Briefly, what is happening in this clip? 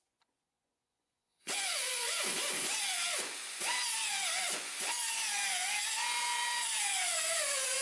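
Small handheld cut-off tool with a thin abrasive wheel cutting and notching a steel bar, in four long runs with short pauses between. Its high whine sags and wavers in pitch as the wheel bites into the metal.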